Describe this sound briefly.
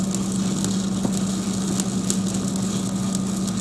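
A steady hum with a light hiss.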